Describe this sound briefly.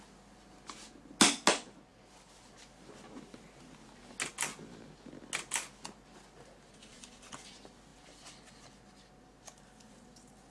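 Irregular clicks, taps and light knocks of hands handling a racing helmet and its plastic visor, with a few louder clicks spread through.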